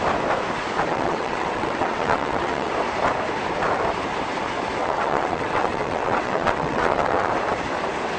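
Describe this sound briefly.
RoRo freight train's loaded flat wagons rolling past at close range: a steady, loud noise of wheels running over the rails, swelling briefly a few times.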